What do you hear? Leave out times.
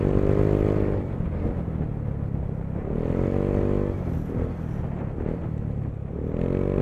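Yamaha Mio i 125 scooter's single-cylinder engine running under way, with wind and road rumble. Its note swells and fades several times.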